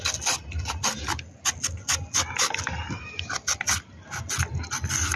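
A kitchen knife scraping the knobbly skin off bitter gourds (karela), a quick irregular run of rough scraping strokes that thins out near the end. A brief high call is heard about halfway through.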